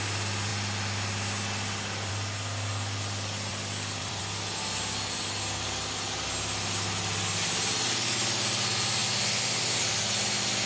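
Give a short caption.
A pair of FPT NEF 450 marine diesel engines running steadily, heard close up inside the boat's engine compartment. The sound is a loud, even, deep hum.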